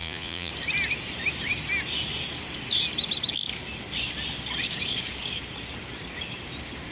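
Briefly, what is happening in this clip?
Many wild birds chirping and calling at once in the African bush, a dense scatter of short, quick high notes over a steady low background noise.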